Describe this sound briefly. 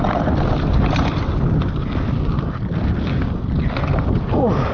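Scott Scale 970 hardtail mountain bike rolling down a dirt trail: steady tyre rumble with scattered clicks and rattles over bumps, and wind buffeting the microphone.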